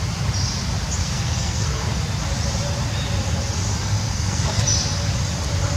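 Outdoor wind rumbling on the microphone, with a few faint, short, high bird chirps scattered through it.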